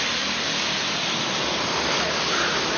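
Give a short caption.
Racing kart engines running as karts pass on the circuit, heard under a loud, even rush of noise.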